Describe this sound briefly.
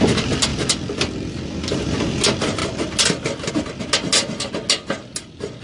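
Aviation snips cutting the lip of an aluminum gutter, a series of sharp irregular metal snips and clicks.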